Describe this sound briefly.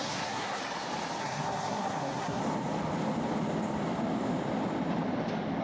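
Greater Anglia Class 90 electric locomotive with its coaches and driving van trailer running non-stop through the station.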